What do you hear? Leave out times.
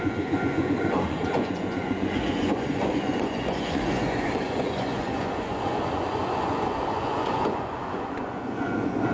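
Hankai Tramway streetcar rolling through a level crossing, its wheels clattering over the rail joints and crossing rails, while the crossing's warning alarm rings.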